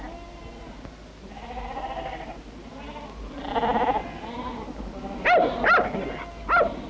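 Sheep bleating, three long wavering bleats, then a dog barking four times in quick succession near the end.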